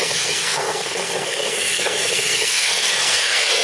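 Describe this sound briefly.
Traffic driving through a flooded street, tyres hissing and splashing through standing water.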